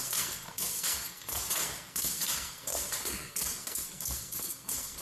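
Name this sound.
footsteps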